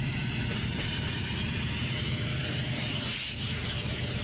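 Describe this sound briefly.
BNSF diesel freight locomotives approaching: a steady low engine drone under a constant rush of noise.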